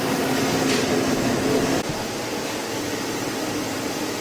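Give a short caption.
Power tools cutting square steel tubing. An abrasive chop saw's motor spins up with a rising whine and runs through the cut. Later an angle grinder with a cut-off wheel spins up higher and runs through the tube.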